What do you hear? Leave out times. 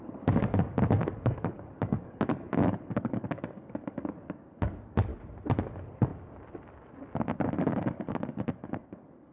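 Aerial firework shells bursting in a dense finale barrage.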